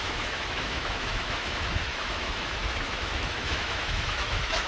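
Light rain falling, a steady even hiss, with a few faint clicks near the end.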